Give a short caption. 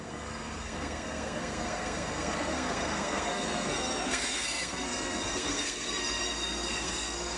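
Wheel flange squeal from a Class 43 HST train rounding tightly curved track at low speed: several high, steady squealing tones held over a low diesel rumble.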